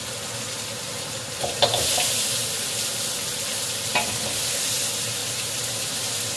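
Food sizzling in hot oil in a wok. About one and a half seconds in, the sizzle grows louder as pieces of eggplant, tofu and pumpkin are dropped into the frying spice paste, with a couple of short clicks.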